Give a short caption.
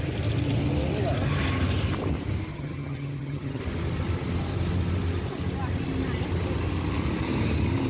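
Busy street traffic: cars and motorcycles passing with a steady low engine rumble, and passers-by talking at times.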